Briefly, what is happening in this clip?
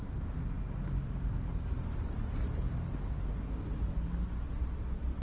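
City street traffic: a steady low rumble of passing cars and buses.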